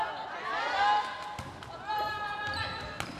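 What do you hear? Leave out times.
Girls' voices shouting and calling during volleyball play in an echoing sports hall, with the sharp knocks of the ball being struck.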